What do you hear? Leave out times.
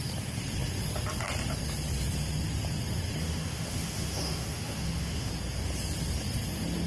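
Steady outdoor ambience: a constant high insect drone over a low rumble, with a few short falling bird chirps.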